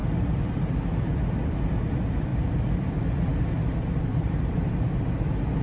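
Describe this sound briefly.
Steady road, tyre and engine noise heard inside a car cabin cruising at highway speed, loud and heaviest in the low end.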